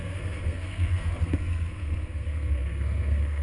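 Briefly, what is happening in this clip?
Toyota Hilux driving along a rough gravel track: a steady low engine and road rumble, with tyre and suspension noise from the stony surface.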